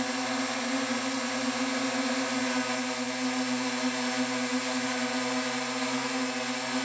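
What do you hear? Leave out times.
Octocopter's eight electric motors and propellers running steadily, a dense hum of several steady tones, heard close up from the camera on the craft.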